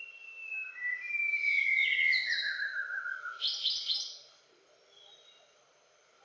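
Male white-browed shama singing: a phrase of long, overlapping whistles sliding down in pitch, then a quick burst of higher, rapid notes about three and a half seconds in.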